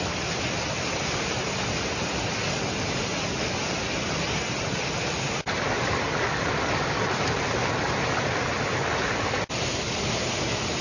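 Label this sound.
hoe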